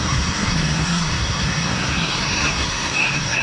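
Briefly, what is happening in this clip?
Rural outdoor ambience: insects keep up a steady high buzz while birds chirp in short repeated phrases.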